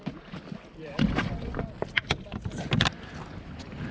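Wind buffeting the microphone as a low rumble from about a second in, with scattered knocks and clicks of handling and brief faint voices in the background.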